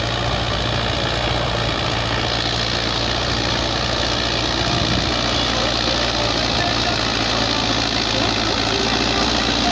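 Sonalika 60 tractor's diesel engine running steadily under load while it drives an 8-foot Dashmesh super seeder through rice stubble: a loud, continuous drone with a deep rumble.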